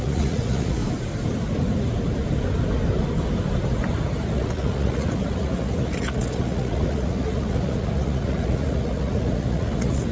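Steady low rumble of ocean surf breaking on a rocky shore, with a couple of faint clicks a little past halfway.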